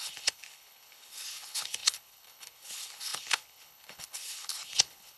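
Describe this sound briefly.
Bicycle playing cards dealt one at a time onto a pile on a cloth-covered table.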